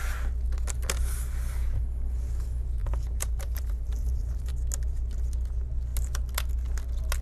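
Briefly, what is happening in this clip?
Metal pry tool working a plastic laptop screen bezel loose from its double-sided adhesive tape: many small sharp clicks and snaps.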